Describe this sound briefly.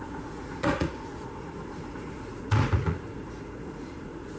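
Kitchen containers and utensils knocking and clinking on a counter and saucepan as ingredients are measured and poured.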